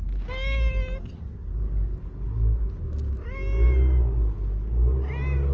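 A tabby-and-white stray cat meowing three times while being stroked and patted, a talkative cat answering the touch, the last call shorter and bending up then down. A low rumble runs underneath.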